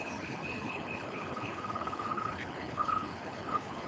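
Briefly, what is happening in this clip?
Steady high-pitched drone of insects, likely crickets, over an even background hiss.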